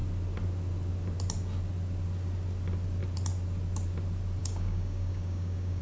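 Computer mouse buttons clicking several times at irregular intervals over a steady low hum.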